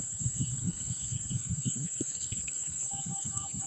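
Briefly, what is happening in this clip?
A steady high insect drone runs throughout.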